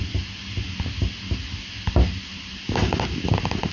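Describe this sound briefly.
Irregular soft thumps and a few scrapes of a snow shovel digging through deep snow, muffled through window glass.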